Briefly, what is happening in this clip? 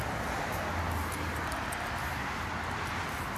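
Steady outdoor background noise.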